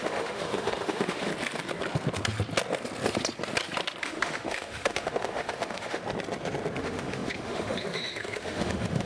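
Skateboard wheels rolling on smooth pavement, with many irregular clicks and knocks as the board's tail and wheels strike the ground during flatland tricks.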